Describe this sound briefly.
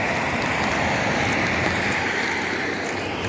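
Road traffic on the adjacent road.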